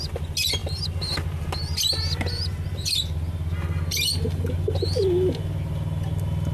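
Birds chirping in short high bursts about once a second, with a low falling pigeon coo twice, over a steady low hum.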